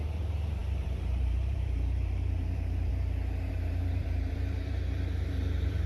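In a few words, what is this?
truck engine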